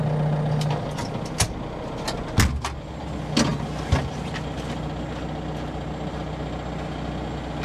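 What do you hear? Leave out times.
Forklift engine running while driving, its note shifting up and down.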